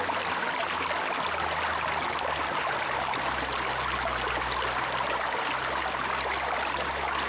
種瓜坑溪, 成功里Puli Township - Stream
Stream
Zoom H2n MS+XY
Puli Township, Nantou County, Taiwan, 20 April 2016, ~15:00